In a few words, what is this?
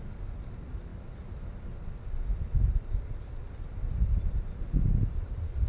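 wind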